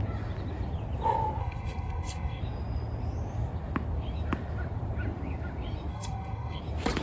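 Tennis serve: the racket strikes the ball once with a sharp pop near the end, the loudest sound here. Before it come a few faint taps of the ball being bounced on the hard court, with faint bird chirps over a low steady background rumble.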